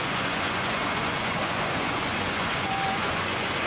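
Steady urban road traffic noise, an even rushing wash with no distinct events, and one short single tone about three seconds in.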